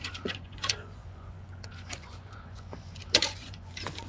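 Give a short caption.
Golf clubs clicking and rattling against each other in a golf bag as clubs and headcovers are handled.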